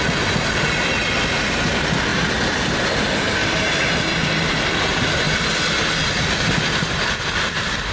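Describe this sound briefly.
ЭП2Д electric multiple unit running past close by, a loud rush of wheel and rail noise.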